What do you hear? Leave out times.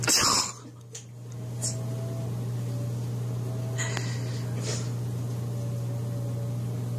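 A steady low hum with a wavering higher tone.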